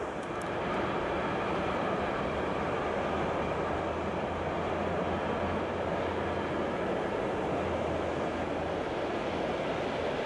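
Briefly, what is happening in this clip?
Container freight train with a Hectorrail electric locomotive rolling across a steel truss railway bridge: a steady rumble of wheels and wagons.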